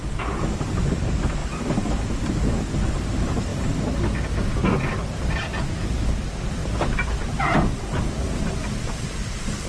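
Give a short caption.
Narrow-gauge steam locomotive No.7 'Tom Rolt' of the Talyllyn Railway running, heard close up from a camera on the engine: a steady low rumble of wheels and motion, broken by irregular clanks and knocks.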